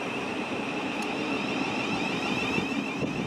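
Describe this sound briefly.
Thameslink Class 700 electric multiple unit running along a station platform, its wheels and running gear rumbling.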